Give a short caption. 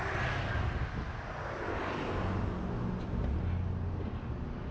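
Car driving on a town road: a steady low rumble of engine and tyres, with about six louder whooshes that swell and fade as other vehicles pass.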